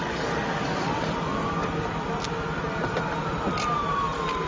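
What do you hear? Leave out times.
Emergency vehicle siren wailing in one slow rise and fall over a steady background rumble, with a few light clicks.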